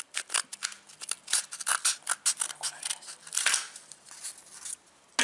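Scissors snipping through a cardboard toilet-paper tube: a quick run of short cuts, about three or four a second.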